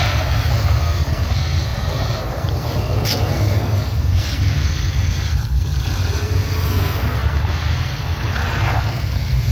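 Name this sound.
ocean waves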